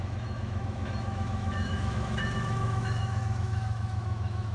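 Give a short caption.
Intermodal freight train passing close by.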